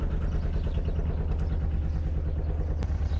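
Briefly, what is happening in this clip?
Narrowboat diesel engine ticking over steadily, left running to charge the batteries.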